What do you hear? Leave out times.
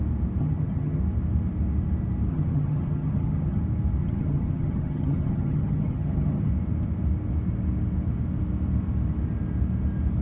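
Steady cabin roar of an Airbus A350 in its climb after takeoff, heard from a window seat: Rolls-Royce Trent XWB engines and rushing airflow with a low hum.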